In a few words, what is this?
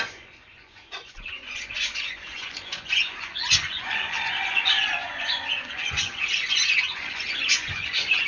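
bird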